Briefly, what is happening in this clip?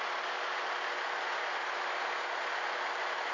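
Kenworth T800 lowbed truck's diesel engine running steadily as it hauls a Cat 325D excavator on its trailer, a continuous heavy drone.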